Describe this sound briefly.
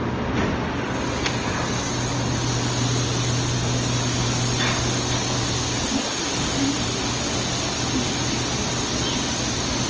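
Steady hum and hiss inside a Kawasaki Heavy Industries C151 train standing at an underground platform with its doors open, its air-conditioning running.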